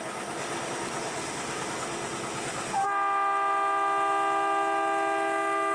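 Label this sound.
train horn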